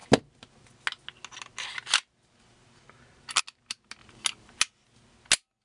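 Springfield Armory XDS 9mm pistol being put back together: a string of sharp metal-on-polymer clicks and clacks as the slide is fitted back onto the frame, with a short scrape of the slide along its rails about two seconds in.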